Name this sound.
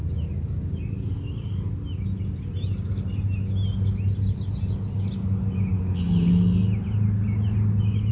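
honeybees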